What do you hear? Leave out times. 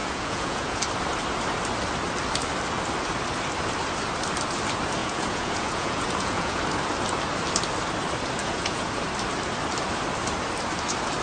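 Steady rain falling, an even hiss with individual drops ticking sharply here and there.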